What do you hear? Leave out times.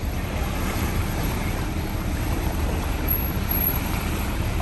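Steady outdoor ambience: a low rumble under an even wash of noise.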